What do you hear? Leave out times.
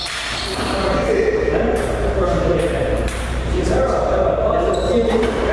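Table tennis being played: a ping-pong ball clicking off the paddles and table in short hits, with people talking in the background throughout.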